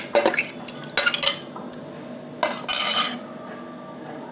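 A steel spoon clinks and scrapes against a glass bowl as soaked barley is spooned into a pressure cooker. There are several sharp clinks in the first two seconds and a longer, louder clatter just before three seconds in, then only a faint steady hum.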